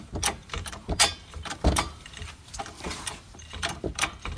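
Hydraulic floor jack being pumped to lift a car: a series of irregular metallic clicks and clanks from the pump handle and lift arm with each stroke.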